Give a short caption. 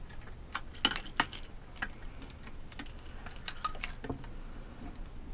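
Light metallic clinking and jingling of a small hand tool on a dangling ring against a brass lamp and its gimbal ring as the ring's screws are tightened by hand. Scattered clicks.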